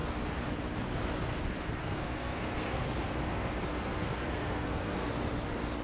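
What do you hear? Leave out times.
Heavy wind noise on a helmet-mounted camera at road speed, over the steady hum of a Honda Grom's 125 cc single-cylinder engine running through a Pro Circuit aftermarket exhaust.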